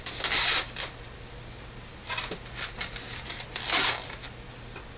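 Handling noise from a small white plastic mini sewing machine: three short rustling, clattering bursts as it is moved, set down and worked at by hand, with no motor running.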